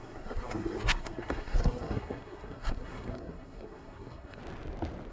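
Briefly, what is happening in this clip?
Kayak paddling on a river: water splashing and rushing from the paddle strokes and around the hull, with wind rumble on the microphone and several sharp knocks scattered through it.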